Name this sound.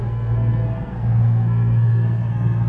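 diesel train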